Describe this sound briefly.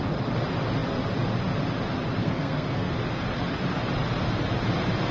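Black Sea surf after a storm: waves breaking and washing up a sandy beach in a steady rushing noise that swells a little and falls back.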